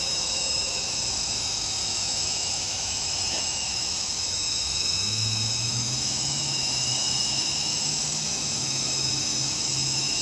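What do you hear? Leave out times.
Fixed-pitch RC helicopter in flight on glue-repaired rotor blades: a steady high motor whine, with a lower rotor hum that rises and falls several times as the throttle changes.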